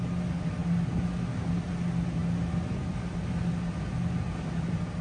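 Sea Ray 310 SLX bowrider under way at speed: a steady engine drone under an even rush of wind and water noise.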